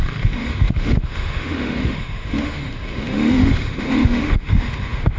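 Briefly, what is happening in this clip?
Enduro motorcycle engine running hard as the bike is ridden over a rough forest trail, its note swelling and dropping with the throttle. Wind rushes on the microphone, and frequent knocks and rattles come from the bumps.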